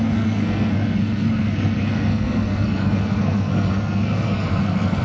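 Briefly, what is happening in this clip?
Motor grader's diesel engine running steadily while grading soil.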